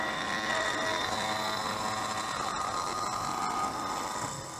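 Home-converted CNC milling machine running a facing program: the spindle turns a face mill with a steady high whine while the table feeds along, the sound easing a little near the end.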